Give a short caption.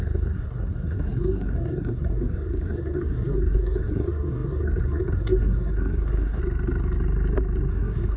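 Steady, muffled rumble heard under water, with faint steady hums running through it.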